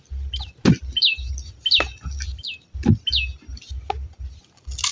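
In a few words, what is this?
hoe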